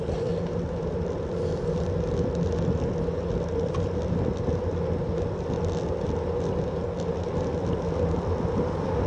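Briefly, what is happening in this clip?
Steady wind and road noise on a bicycle-mounted action camera riding at about 34 km/h, with a few small clicks.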